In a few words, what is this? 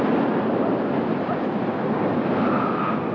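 jet airliner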